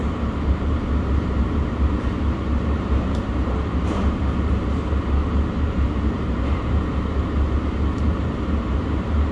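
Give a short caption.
Steady low hum of restaurant air conditioning, with a few light clinks of a ceramic spoon against a clay hot pot and a small bowl as broth is ladled out.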